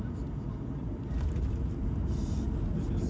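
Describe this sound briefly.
Cabin noise of a Boeing 737 MAX 8 with CFM LEAP-1B engines landing, heard from a window seat: a steady loud rumble of airflow and engines on short final.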